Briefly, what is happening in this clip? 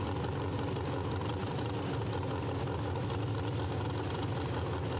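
Modified 4x4 pulling truck's big-block engine at full throttle hauling a weight-transfer sled. The revs climb.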